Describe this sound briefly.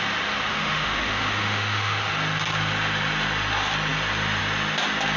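Propane torch flame hissing steadily.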